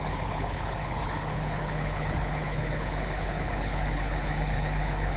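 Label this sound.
bus engine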